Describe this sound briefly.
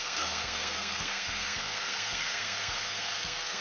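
Catfish pieces frying in hot mustard oil in a metal kadai, a steady sizzle, while a steel spatula turns them over with the flame off for the flip.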